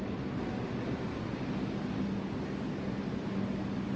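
R142 subway train rolling slowly into the station and coming to a stop: a steady rumble of wheels and running gear with a low hum that comes and goes.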